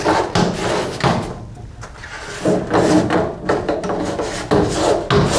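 Handling noise: rustling of a plastic sheet and cloth as screen-printing gear is moved about, broken by several short knocks.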